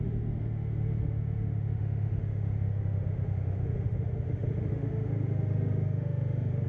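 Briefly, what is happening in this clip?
Motorcycle engine running under way.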